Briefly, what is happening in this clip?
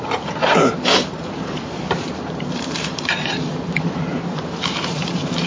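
Cutlery tapping and clinking against dishes and bowls during a meal, in scattered short clicks.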